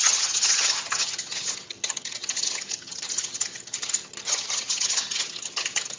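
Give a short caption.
Packaging crinkling and rustling as it is handled, with many small crackles throughout, over a faint steady low hum.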